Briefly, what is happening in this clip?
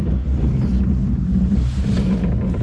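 Steady low hum and rumble inside a passenger ropeway cable car cabin as it runs along the cable.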